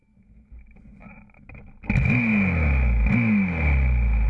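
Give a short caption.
YCF 125cc four-stroke pit bike engine, heard from a camera mounted on the bike.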